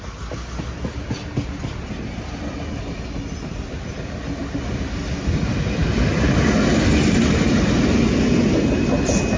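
Steam locomotive and its carriages running on the adjacent track, with wheels clattering over the rails. The sound grows steadily louder as the smoking locomotive draws level.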